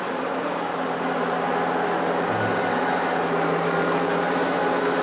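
Steady drone of a Caterpillar rubber-tracked tractor's engine and cooling fan running, growing slightly louder.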